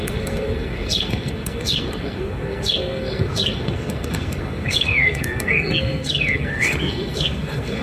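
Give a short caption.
Birds chirping over a faint background, with scattered sharp clicks of keyboard typing throughout.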